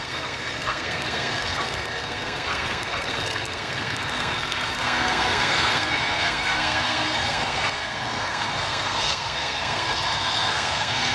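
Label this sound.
jet aircraft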